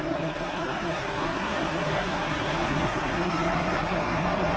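Vevor explosion-proof ventilation fan running, a steady motor hum with a rush of moving air, growing gradually louder.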